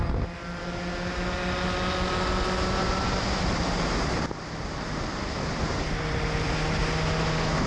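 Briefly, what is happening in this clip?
Onboard sound of an SRF3 race car's four-cylinder engine at racing speed, its pitch rising through the gears and dropping at each shift.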